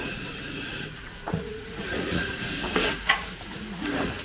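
Chicken curry frying and sizzling in a large cooking pot as it is stirred, the stirring tool scraping and knocking against the pot several times, sharpest a little past three seconds in.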